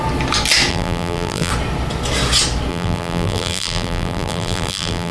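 Metal ice cream scoop portioning cookie dough: a series of short metallic clicks and scrapes, about one a second, as the scoop works and the dough is released onto the lined sheet pan.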